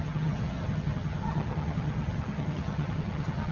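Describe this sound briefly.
Steady hiss of heavy rain, with a small motorcycle engine running underneath in a low, even putter.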